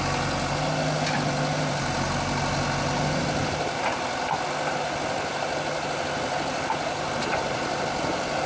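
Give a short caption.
JCB backhoe loader's diesel engine running steadily.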